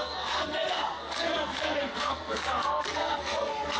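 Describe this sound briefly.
Football crowd in a stadium stand shouting, with many voices over one another, mixed with scattered handclaps.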